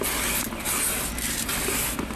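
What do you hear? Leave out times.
Paintbrush strokes spreading a thick, water-thinned waterproofing sealant over an antenna housing: a continuous run of short, irregular scraping and rubbing strokes.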